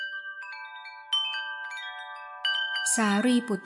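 Chimes struck several times, each bright pitched note ringing on and overlapping the others. A voice starts reciting over them near the end.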